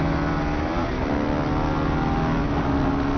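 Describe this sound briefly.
Supermoto motorcycle engine pulling at road speed.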